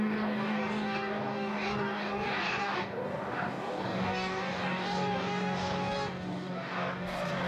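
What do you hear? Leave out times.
Engine noise: a steady low hum under a higher, wavering engine note that rises and falls, typical of drift cars held at high revs while sliding.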